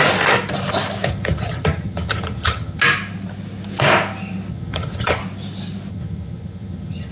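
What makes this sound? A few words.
handling noise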